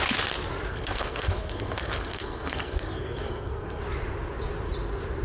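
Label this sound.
footsteps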